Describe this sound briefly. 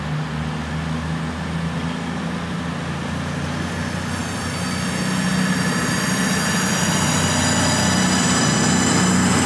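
CrossCountry Voyager diesel-electric multiple unit passing close, its underfloor diesel engines running with a low hum.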